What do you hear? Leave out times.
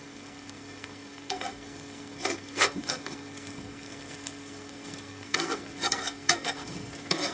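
Nylon slotted spatula scraping and tapping against a non-stick frying pan in short scattered strokes, as the edge of a pan-fried egg-bread omelette is prodded to see whether it is ready to flip. Beneath it, the egg sizzles faintly in the pan.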